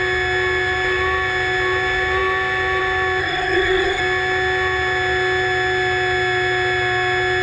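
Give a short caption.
ParkZone Icon A5 RC seaplane's brushless electric motor and pusher propeller whining steadily, heard from a camera mounted on the plane.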